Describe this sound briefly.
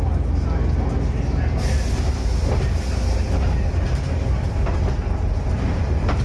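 Volvo B7TL double-decker bus under way, heard from the lower deck: the six-cylinder diesel drones steadily, with occasional knocks and rattles from the body.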